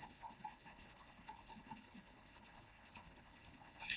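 A cricket chirping faintly in the background: one steady, high-pitched trill with a rapid, even pulse.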